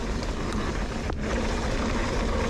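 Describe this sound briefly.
Wind rushing over an action camera's microphone with a steady low rumble as a Trek Fuel EX 8 full-suspension mountain bike rides a dirt trail. The tyres roll over the ground, and the bike clatters over bumps now and then.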